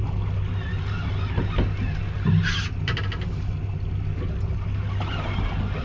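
Steady low hum of a fishing boat's outboard motor idling on calm water, with a short rattle and a few sharp clicks about two seconds in.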